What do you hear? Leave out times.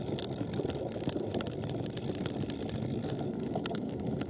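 A cyclocross bicycle ridden hard over rough ground.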